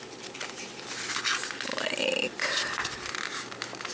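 Paper rustling as a sticker book is handled on a desk, with a short high whine-like tone in the middle and a sharp tap about three seconds in.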